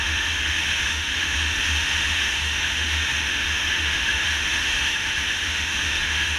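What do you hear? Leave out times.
Motorcycle riding at highway speed: steady wind rush buffeting the microphone, with the engine running underneath at constant speed.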